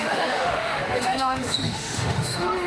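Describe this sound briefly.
Basketball being dribbled on a gym's wooden court during play, under a steady run of voices from people in the gym talking and calling out, with a couple of short high squeaks.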